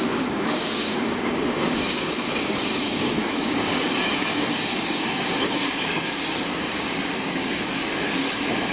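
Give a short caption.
Passenger train hauled by a PKP Intercity electric locomotive rolling past on the track, its wheels clicking over the rail joints. The noise fades gradually as the train draws away.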